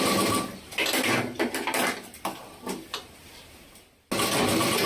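Motorised tailoring sewing machine stitching fast, stopping under a second in. A run of clicks and light knocks follows for about two seconds, then a short quiet, and the machine starts stitching again near the end.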